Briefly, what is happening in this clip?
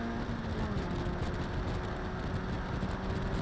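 Race car engine heard from inside the cockpit at racing speed.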